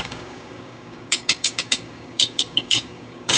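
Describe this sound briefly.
Metal cup of a fake car cigarette lighter stash container being handled in the fingers.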